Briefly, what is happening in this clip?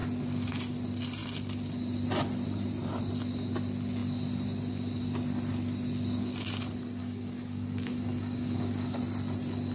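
Handheld butane kitchen blowtorch hissing as its flame singes the feather stubble off raw chicken skin, over a steady low hum, with a few scattered clicks and taps.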